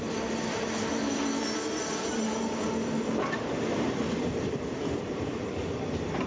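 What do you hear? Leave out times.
Container freight wagons rolling past at close range: a steady rumble with the clickety-clack of wheels over rail joints.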